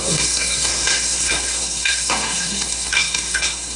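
Diced peppers and vegetables sizzling in oil in a frying pan over a gas flame, a steady hiss. A spoon stirring them clinks and scrapes against the pan several times.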